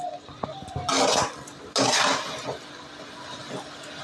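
Flat metal spatula scraping and clinking against an aluminium kadai as masala-coated potatoes and drumsticks are stirred while frying. There are a few strokes, the loudest about one and two seconds in, over a steady low hiss.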